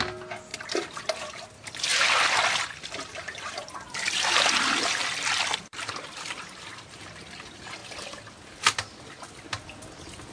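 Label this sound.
water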